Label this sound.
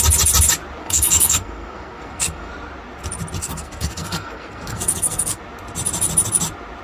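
metal filing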